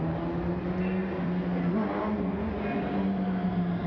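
Low bowed cello notes, held long and slow, stepping up in pitch about halfway through, heard over a thick noisy background in a rough live recording.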